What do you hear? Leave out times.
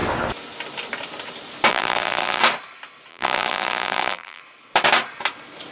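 Hammer blows on a chisel against the old emergency release lock's retaining plate, in quick runs of sharp, evenly spaced strikes with short pauses between; the seized lock is being broken free.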